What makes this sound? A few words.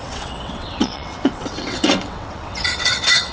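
knocks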